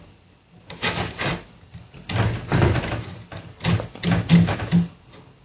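Rubber toothed timing belt dragged with pliers through a slot in the plastic X carriage of a 3D printer: a few short, soft scraping and rubbing sounds.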